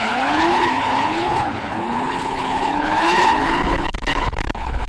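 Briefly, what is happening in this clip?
Drift car sliding with its tyres squealing steadily while the engine revs up and down again and again.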